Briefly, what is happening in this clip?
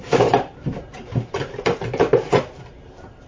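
Hands handling trading card packs and cards on a tabletop: a run of small clicks, taps and rustles.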